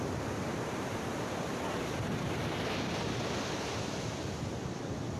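Heavy ocean surf breaking on a beach, a steady rushing wash that swells a little louder about halfway through as a wave breaks.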